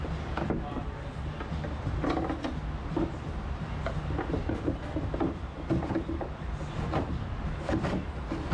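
Sheet-metal fuel tank shield being offered up under a pickup's frame: scattered knocks and scraping rattles of metal against metal. A steady low hum runs underneath.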